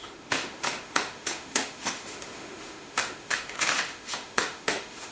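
Tarot deck being shuffled by hand: a quick run of light card slaps and flicks, about three a second, with a short pause midway.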